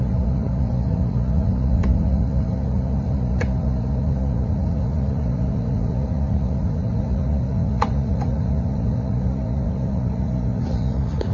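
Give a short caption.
Steady electrical hum of running aquarium equipment.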